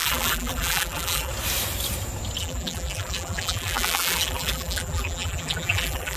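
Used motor oil pouring in a steady stream from the open drain hole of a V6 engine's oil pan into a plastic drain pan, a continuous trickling pour with the drain plug just removed. A brief louder noise about four seconds in.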